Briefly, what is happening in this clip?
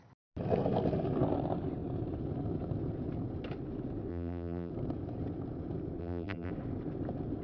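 Steady rumble of skateboard wheels rolling on concrete, with a few sharp clacks of the board.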